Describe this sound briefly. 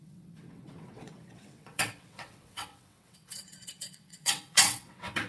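Total 10-inch steel adjustable wrench clinking against a brass pipe fitting and the vise as it is taken off and set back on: three separate sharp metallic clicks.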